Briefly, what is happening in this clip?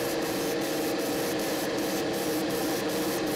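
Airbrush spraying primer: a continuous hiss of air and paint that flickers rapidly in its highest part. Underneath it runs a steady low hum.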